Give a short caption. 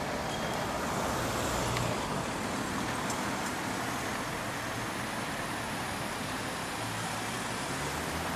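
Electric trams running on street track.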